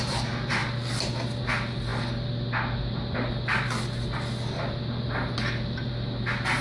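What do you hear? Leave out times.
Kitchen knife slicing a red onion on a cutting board.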